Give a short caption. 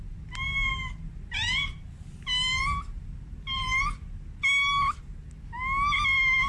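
A cat meowing in a quick series of about eight short, high-pitched meows.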